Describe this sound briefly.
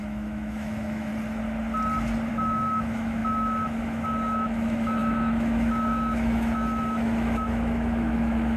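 John Deere compact track loader with a forest mulcher head running with a steady hum.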